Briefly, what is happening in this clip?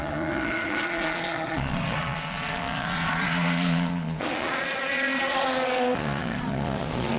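Race car engines passing at speed one after another, loud, with the engine pitch rising and falling as they go by. The sound changes abruptly several times.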